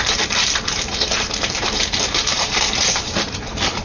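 Foil wrapper of a Magic: The Gathering booster pack being torn open and crinkled by hand: dense crackling that thins out near the end.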